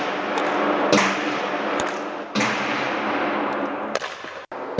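Hockey pucks being shot with sticks on a bare concrete rink floor: about four sharp cracks in quick succession, each trailing off in echo, then quieter knocks.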